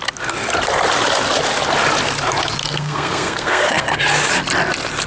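A hooked tarpon thrashing at the side of a skiff, splashing and sloshing water, with the loudest splash nearly four seconds in. A steady low hum runs underneath.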